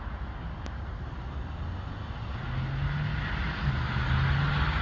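Steady low rumble of a rear-engined jet on the runway, mixed with road traffic noise. A car approaching on the road grows louder over the last couple of seconds.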